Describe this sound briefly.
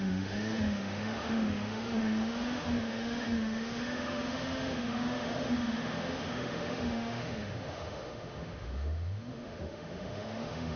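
Jeep Grand Cherokee WJ engine revving again and again, its pitch rising and falling, as the bald-tyred Jeep tries to push through a deep mud hole.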